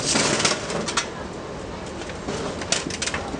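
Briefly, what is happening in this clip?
Steel auger blades of a shaftless spiral clanking and scraping as they are fed into the reactor tube: a run of sharp metal knocks.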